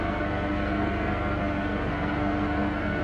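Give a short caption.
Car lift's electric hydraulic pump motor running with a steady hum and a constant tone as the car is raised.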